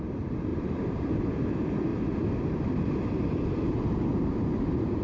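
Ocean surf breaking and washing up the sand: a steady low rush with no distinct events.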